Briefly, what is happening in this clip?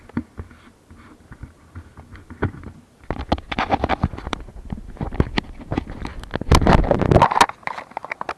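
Handling noise from a small action camera being carried by hand.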